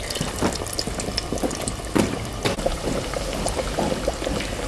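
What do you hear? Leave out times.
Samosas deep-frying in hot oil in a steel pot.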